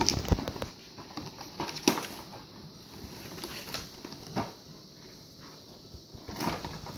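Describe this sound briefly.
Small toy cars and plastic figurines being picked up and set down on a tabletop: irregular light clicks and knocks.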